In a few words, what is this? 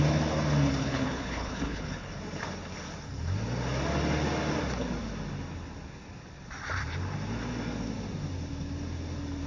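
truck engine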